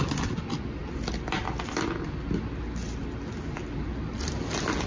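Crunchy Flamin' Hot Cheetos being dropped onto a cup of instant noodles and handled with a metal spoon: scattered light crackles and clicks, with a cluster of them near the end.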